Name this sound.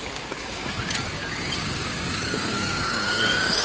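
RC truck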